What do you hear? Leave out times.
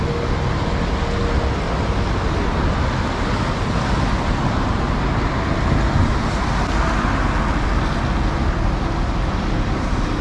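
Steady city traffic on wet streets: a continuous wash of tyres and engines.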